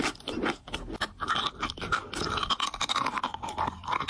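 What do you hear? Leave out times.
Close-miked biting and chewing of dry eating chalk: dense, crisp crunching and gritty scraping as the chalk breaks up between the teeth.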